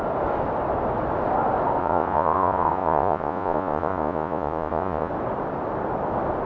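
Waterfall roaring: a steady, even rush of falling water.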